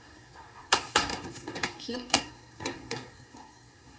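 Stainless steel steamer pan and lid clanking against each other as the lid is handled and set on the stacked tiers. It is a series of sharp metallic knocks with short ringing, starting about a second in and coming again near the end.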